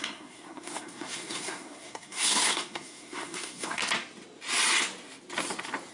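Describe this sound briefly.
Freshly resharpened Bahco Companion knife slicing through hand-held sheets of paper in a sharpness test.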